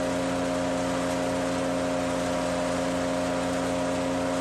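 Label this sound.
wood chipper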